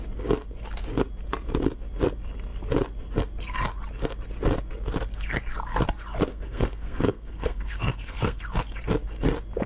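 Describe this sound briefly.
Hard ice being bitten and chewed: a steady run of crisp cracks and crunches from a frozen ice bar dipped in matcha powder.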